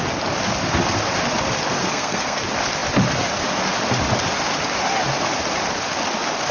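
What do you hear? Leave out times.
Many fish thrashing and leaping in a crowded seine net in shallow water: a dense, continuous splashing patter. Heavier splashes come now and then.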